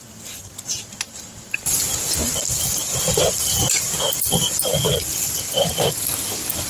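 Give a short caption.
Stone roller of an ammi grinding stone being worked over fresh leaves, crushing them into paste.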